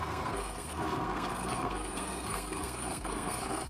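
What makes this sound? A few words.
drill press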